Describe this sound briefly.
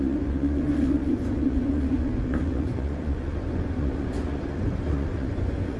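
Inside a Bombardier streetcar running.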